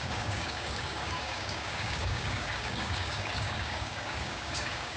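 Maida bondas (fritters of maida flour and sour curd batter) deep-frying in hot oil, a steady sizzle with scattered fine crackles.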